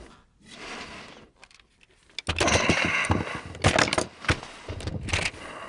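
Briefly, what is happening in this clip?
Irregular knocks, clicks, scrapes and rustles of a person handling tools and panels while working at a gas furnace, coming in clusters with quieter gaps between.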